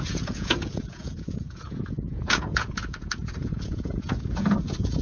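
Several sharp knocks as a landed striped bass flops against the aluminum boat deck and is grabbed, over a steady rumble of wind on the microphone.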